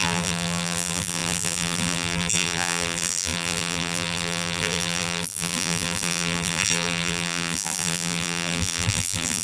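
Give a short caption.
Small sticks and wood scraps being dropped into a stainless steel secondary-combustion wood stove, clicking and clinking against the metal while the fire crackles. The sharp ticks come at irregular intervals, with a couple of louder knocks, over a low steady background hum.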